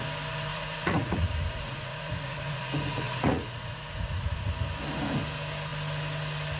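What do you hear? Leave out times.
DeWalt radial arm saw running.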